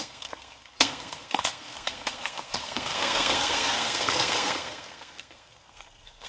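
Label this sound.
machete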